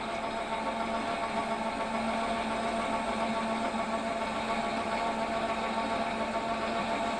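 Metal lathe running steadily while a round-nose tool takes a continuous cut on the spinning crankcase blank, peeling off long stringy swarf. A steady machine hum with several held tones, unchanging throughout.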